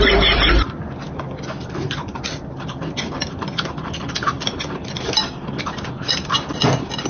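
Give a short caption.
Chopsticks clicking and tapping against porcelain bowls, with scattered small clinks as noodles are eaten.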